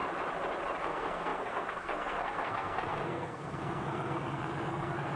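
Bell 47 helicopter's piston engine running on the ground as the main rotor spins up: a loud, dense mechanical drone that settles into a fast, even throbbing about two and a half seconds in.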